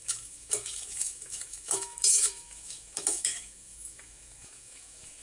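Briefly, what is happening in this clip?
Metal slotted spoon clinking and scraping against a stainless steel pot while stirring chunks of mutton, lentils and water: about a dozen irregular clinks.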